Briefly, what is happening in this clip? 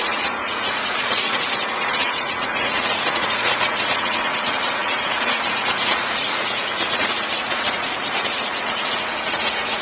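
Dive boat under way at speed: its engine running steadily under the constant rush of water churning in the wake.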